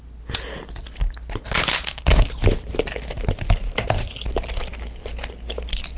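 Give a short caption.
Edible colored paper sheet being bitten, torn off with the teeth and chewed, close-miked.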